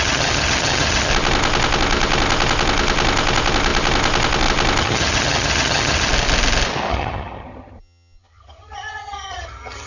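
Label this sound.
machine gun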